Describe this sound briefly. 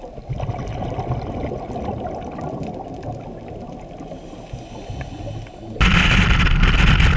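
Scuba regulator breathing recorded underwater: quieter inhalations between gurgling rushes of exhaled bubbles.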